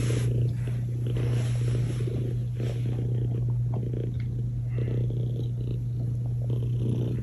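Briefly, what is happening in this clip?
Domestic cat purring steadily and continuously while it snuggles against a dog, a contented purr.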